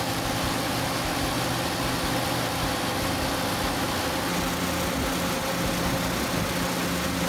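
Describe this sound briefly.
Truck-mounted high-pressure water-jet runway rubber and paint removal unit running steadily: the truck's engine and pump drone under a continuous hiss of water jets and vacuum recovery.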